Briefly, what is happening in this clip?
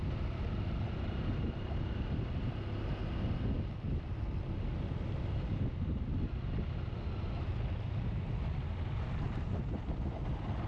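Dirt bike engine running while riding, with heavy wind buffeting on the microphone.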